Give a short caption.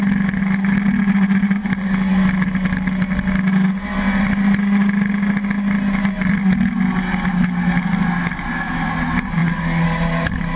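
Suzuki sport motorcycle's engine running at a steady pace while climbing.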